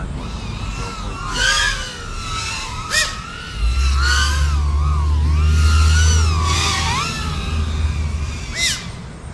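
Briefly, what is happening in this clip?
FPV racing quadcopter's motors and propellers whining as it flies the gate course, the pitch sweeping up and down with each throttle change and turn, in repeated swells.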